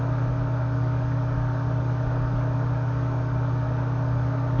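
Steady low electrical hum over a hiss, with one faint click near the end.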